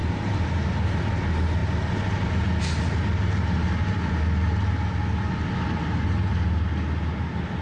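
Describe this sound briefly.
Loaded coal hopper cars of a freight train rolling past with a steady, loud low rumble.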